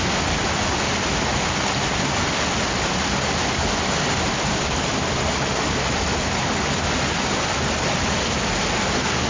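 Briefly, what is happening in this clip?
Water of a small forest stream pouring over a low rocky cascade: a steady, unbroken rush of flowing water.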